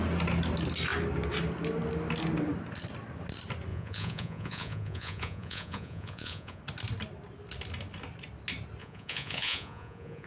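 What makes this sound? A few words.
ratchet wrench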